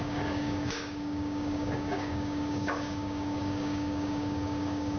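Steady mechanical hum of kitchen ventilation, with a few light knocks of a knife blade on a plastic cutting board as pork tenderloin is sliced into medallions.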